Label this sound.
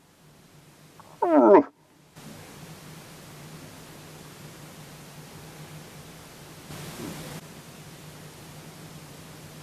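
moose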